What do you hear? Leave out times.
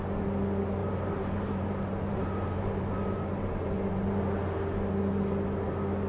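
Heavy harbour machinery running with a steady, deep hum that does not change, and a few faint short high tones now and then.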